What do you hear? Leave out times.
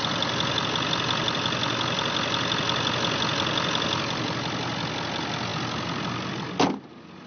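Ford 7.3L Powerstroke V8 turbo diesel idling steadily, heard close up in the open engine bay.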